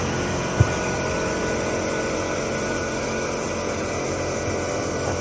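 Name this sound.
boat engine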